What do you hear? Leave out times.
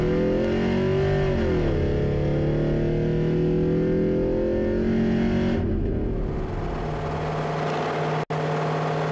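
Car engine accelerating.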